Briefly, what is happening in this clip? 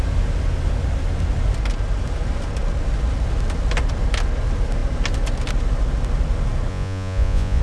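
Car driving on rain-soaked roads, heard from inside the cabin.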